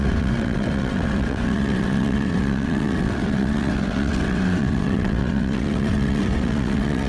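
Honda GX35 35cc four-stroke single-cylinder engine running steadily under load, driving a small pontoon boat through choppy water.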